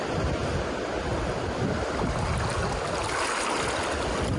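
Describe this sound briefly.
Gusty wind buffeting the microphone over the steady rush of river water.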